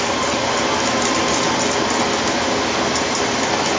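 Wire whisk beating a butter sauce in a stainless steel saucepan, its wires scraping and clicking against the pan in a quick, steady rhythm as the butter is emulsified in.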